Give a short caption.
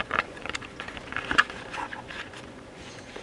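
Camera handling noise: irregular clicks, taps and rustles as the camera is carried and moved about.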